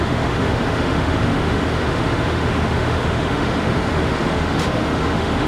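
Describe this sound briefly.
Steady low hum of a car at idle, heard inside the cabin.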